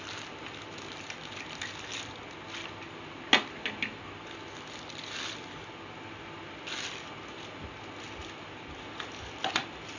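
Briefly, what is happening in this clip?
Unboxing handling noise: a cardboard box and a plastic bag crinkling, and plastic phone-holder parts clicking and knocking on a glass tabletop.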